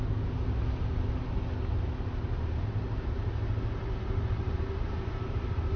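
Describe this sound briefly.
Steady low rumble and hum of a tugboat's diesel engine running across open water, with a faint steady drone over it.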